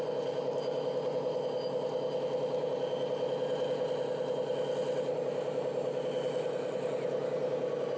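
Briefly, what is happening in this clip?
Radio-controlled scale Caterpillar 385C excavator running with a steady, high motor whine.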